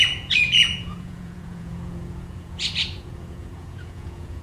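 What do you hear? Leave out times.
Common mynas calling: three short calls in quick succession.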